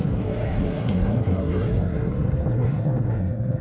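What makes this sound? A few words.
ship engine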